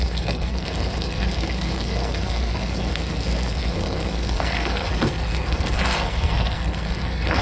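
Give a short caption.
Spicy braised pork ribs simmering and sizzling in a wok.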